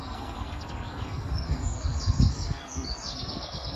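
Small songbirds singing: runs of quick, high, falling chirps, ending in a fast trill near the end, over a steady low rumble that swells about halfway through.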